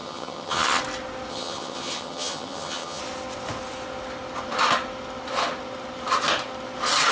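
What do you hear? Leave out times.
Hand-filing the edge of a steel truck roll pan.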